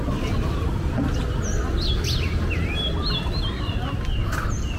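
Birds chirping and whistling, many short calls that rise and fall in pitch, with a quick run of repeated notes about three seconds in, over a steady low outdoor rumble.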